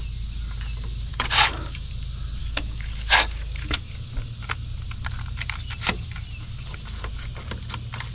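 Scattered clicks, taps and light knocks of a hand bar clamp being handled and tightened onto a wooden rafter, the clicking growing denser toward the end.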